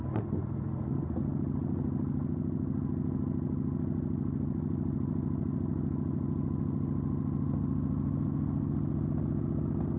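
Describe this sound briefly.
Kawasaki Vulcan 900 V-twin motorcycle engine running at road speed.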